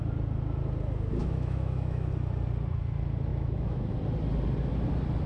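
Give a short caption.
Honda Biz step-through motorcycle's single-cylinder engine revving up through the gears. The pitch climbs, holds, drops at a shift, and climbs again several times.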